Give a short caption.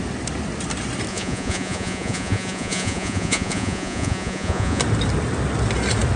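Steady rush of a small river weir.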